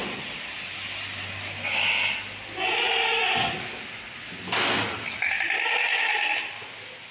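Sheep bleating: a short bleat, then two longer bleats, the last one quavering. A sharp knock between them is the loudest sound.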